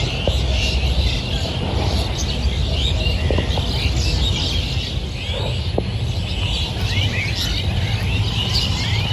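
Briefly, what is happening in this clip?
A flock of birds chirping and calling continuously, many short high calls overlapping, over a steady low rumble.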